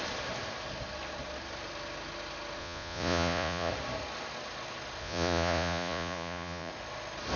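BMW S55 3.0-litre twin-turbo inline-six, in completely stock form, idling and then blipped three times, about two seconds apart, each rev rising and falling back to idle.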